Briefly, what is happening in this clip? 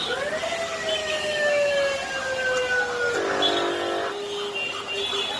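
A loud siren-like wail that rises sharply.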